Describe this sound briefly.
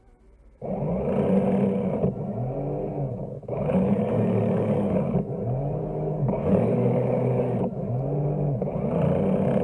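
Motor sound of a radio-controlled model push tug, its pitch rising and falling over and over as the throttle is worked.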